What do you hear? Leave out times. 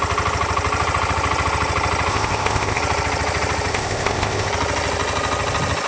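Suzuki RV125 Van Van's single-cylinder four-stroke engine idling steadily, heard close to the engine and exhaust.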